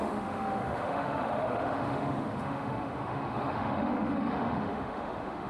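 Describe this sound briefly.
Airbus A320-214's two CFM56-5B turbofan engines at takeoff thrust during the takeoff run: a steady jet rumble with slow swells in loudness and a faint high whine.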